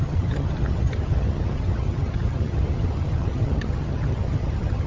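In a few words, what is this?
thuds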